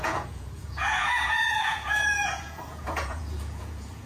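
A rooster crowing once, one call of about a second and a half starting about a second in. A short, sharp knock comes right at the start.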